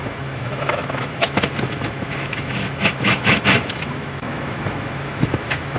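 A homemade rotating spray-painting stand: square MDF boards knocked and set down on a workbench, and about halfway through the top board spun on its base, its metal fittings rattling and scraping for about a second. A sharp knock comes near the end, over a faint steady low hum.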